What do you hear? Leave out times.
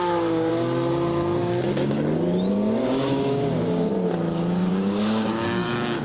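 Several performance BMW M cars accelerating hard in turn, their engine notes rising and dropping again and again as they rev up through the gears.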